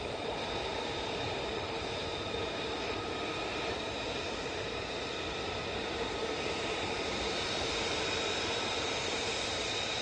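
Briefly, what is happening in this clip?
F-35 fighter's Pratt & Whitney F135 jet engine running at taxi power.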